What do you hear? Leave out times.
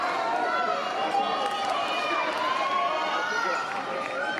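Several people talking at once: indistinct, overlapping chatter with no clear words.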